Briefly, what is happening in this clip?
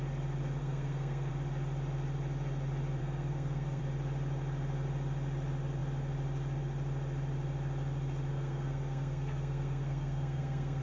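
Denyo DCA-15SS-N diesel generator's three-cylinder 1.6 litre Nissan diesel engine running steadily at its governed speed, fully warmed up and running smoothly.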